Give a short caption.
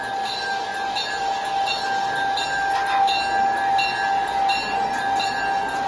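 G scale model train running past on the layout track.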